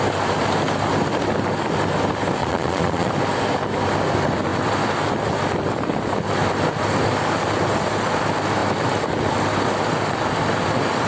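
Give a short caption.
Motorcycle running steadily at road speed, mixed with wind rushing over the microphone.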